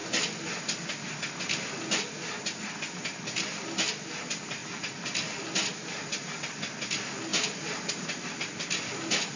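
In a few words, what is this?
pick-and-place machine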